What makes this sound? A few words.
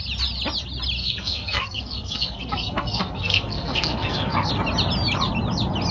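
chicks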